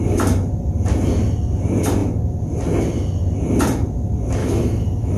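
Single-leg hops on a Total Gym: a foot landing on the jump board at the foot of the rails, four sharp knocks at an even pace, with the glideboard carriage rolling up and down its rails between landings. A steady low hum runs underneath.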